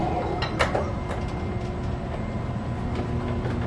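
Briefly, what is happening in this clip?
1919 Graves freight elevator in operation: a steady machine hum with irregular clicks and knocks from the car and its hoistway.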